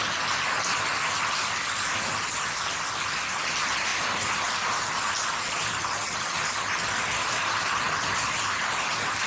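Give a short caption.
Heavy rain falling steadily on wet paving, an even hiss.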